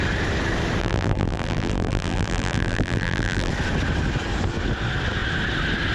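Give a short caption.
Sodi SR4 390cc rental kart's four-stroke single-cylinder engine running at race pace on track, under a steady, loud rush of noise.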